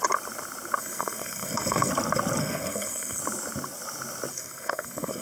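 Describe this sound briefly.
Scuba diver breathing through a regulator underwater.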